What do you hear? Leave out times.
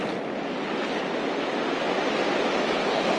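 Ocean surf washing in over flat sand: a steady rush of small waves and shallow water running up the beach at high tide.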